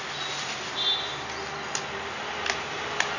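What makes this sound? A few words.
engine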